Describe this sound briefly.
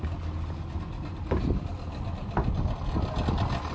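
Boat engine idling with a steady low hum.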